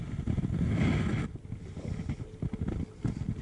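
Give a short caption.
Gusts of wind rumbling on the microphone.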